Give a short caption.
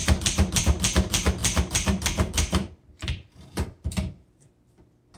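1956 Underwood Golden Touch manual portable typewriter being typed on.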